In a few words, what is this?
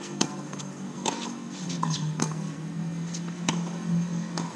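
tennis ball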